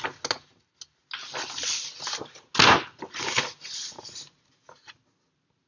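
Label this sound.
handling noise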